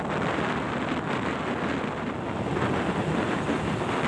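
Steady wind rushing over the microphone of a camera travelling along a road, with vehicle and road noise underneath.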